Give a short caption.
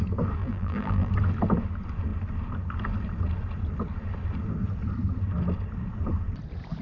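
Wind buffeting the microphone on a kayak at sea, with small water slaps and knocks against the hull while a fish is played on the rod.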